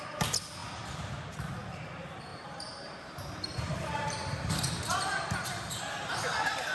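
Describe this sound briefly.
Indoor volleyball in a large, echoing hall: sharp hits of the ball.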